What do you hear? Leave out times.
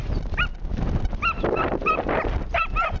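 Beagle pups baying on a scent trail.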